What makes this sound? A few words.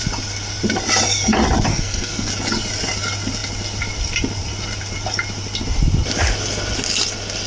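sizzling pot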